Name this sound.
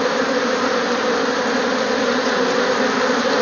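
honeybees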